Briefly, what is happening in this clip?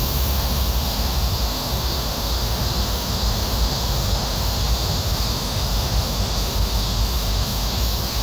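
Steady chorus of summer insects buzzing in two high pitches, one high and one much higher, without a break.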